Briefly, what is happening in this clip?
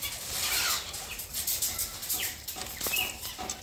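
Many birds chirping and calling at once, short sweeping notes overlapping almost continuously, with wings flapping.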